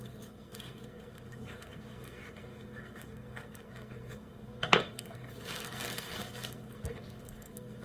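Small scraping and clicking of a kitchen knife slicing an avocado half held in the hand, with one sharp knock about four and a half seconds in and a longer scrape just after it, over a low steady hum.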